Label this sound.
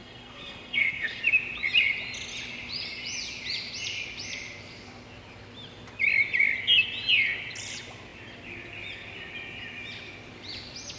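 frying oil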